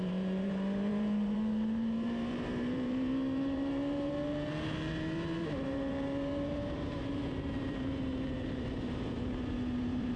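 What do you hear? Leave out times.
Car engine heard onboard during track-day laps, running under load over steady wind and road noise.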